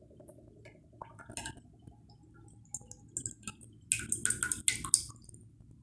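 Refined vegetable oil being poured from a plastic bottle into a wok on a lit gas stove. Soft drips and crackling clicks are scattered through it, with a denser run of crackles about four to five seconds in, over a low steady hiss.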